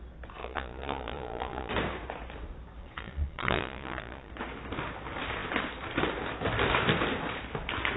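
A man's breath drawn in noisily through an open mouth, with wet clicking, slowed down; it gets much louder about three seconds in.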